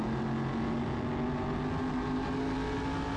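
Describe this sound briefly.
SK Modified race car's V8 engine at racing speed, heard from inside the cockpit.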